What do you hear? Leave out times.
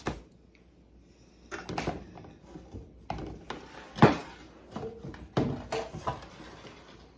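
Cookware being handled on a flat-top stove: a metal spatula, a nonstick skillet and a lidded stainless stockpot clink and clunk as they are moved and set down. The knocks are irregular.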